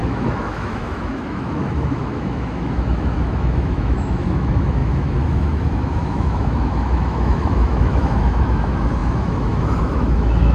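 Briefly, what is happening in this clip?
Road traffic on a city avenue.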